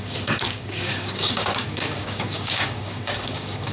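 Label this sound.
printer cover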